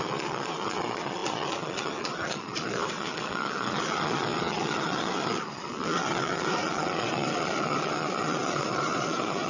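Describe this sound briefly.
Propane torch burner running with a steady rushing flame noise while it heats a steel weld seam.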